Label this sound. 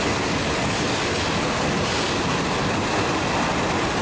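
train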